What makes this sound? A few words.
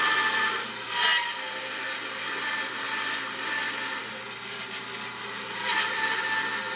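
bandsaw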